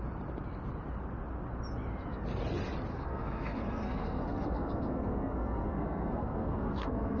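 Steady low outdoor background noise, with a single sharp click and then a brief rustle near the end.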